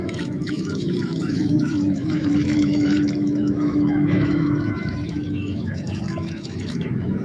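Water being poured onto potting soil in a plastic bucket planter, watering a freshly transplanted plant.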